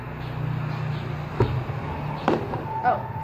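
Slime being kneaded and stretched by hand, with three sharp pops of trapped air bursting, the loudest a little under one and a half seconds in and two more close together near the end.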